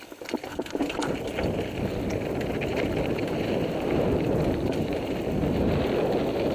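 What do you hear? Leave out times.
Mountain bike riding down a rocky trail: sharp rattles and knocks as it goes over rocks.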